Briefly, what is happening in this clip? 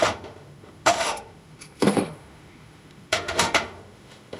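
Clicks, clanks and knocks of a two-burner propane camp stove being set up: the lid and side panels unfolded, the metal regulator tube fitted and the metal grate handled on a plastic folding table.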